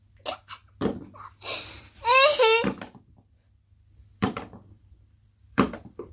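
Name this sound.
child laughter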